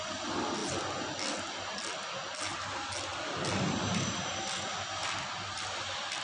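Steady hiss of background noise with irregular faint clicks from metal hand tools working a thread insert into a tapped hole in a steel plate, and a short low rumble about three and a half seconds in.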